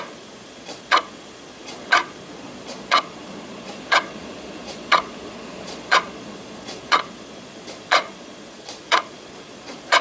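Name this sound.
clock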